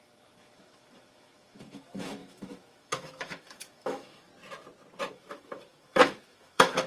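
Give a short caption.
Self-adhesive fiberglass mesh drywall tape being peeled off its roll and rubbed down onto the wall by hand.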